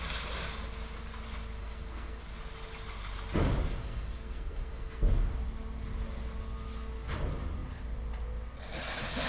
Maribor, Tezno, Ledina - scrapyard
scrapyard ambience, big machines are moving tons of metal
(SD702, DPA4060)